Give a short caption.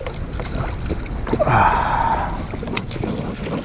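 Wind buffeting the microphone.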